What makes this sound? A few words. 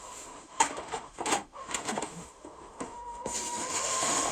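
rooster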